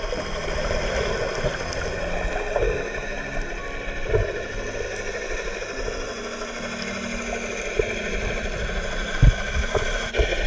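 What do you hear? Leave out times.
Underwater sound heard through a camera's waterproof housing.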